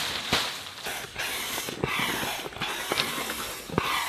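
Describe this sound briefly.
Nylon fabric of a Heimplanet inflatable tent rustling as it is spread out.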